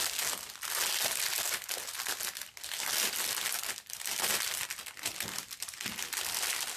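Clear plastic packaging crinkling and rustling in irregular bouts as a pouch of small zip-lock sachets of diamond-painting drills is handled and opened.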